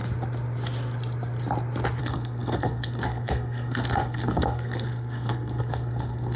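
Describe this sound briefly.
German shorthaired pointer chewing and crunching on a beef soup bone: irregular cracks and crunches at uneven spacing, some much louder than others, over a steady low hum.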